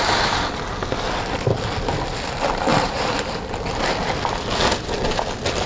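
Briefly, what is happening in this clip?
Clear plastic pizza wrap crinkling and rustling as it is pulled off and handled, with short sharp crackles throughout.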